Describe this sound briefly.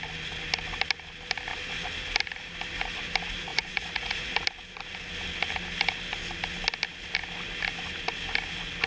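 Snowmobile running along a groomed trail at steady speed, a constant engine drone with dense, irregular clicking and rattling close by. The drone dips briefly a few times.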